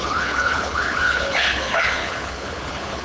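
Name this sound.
birds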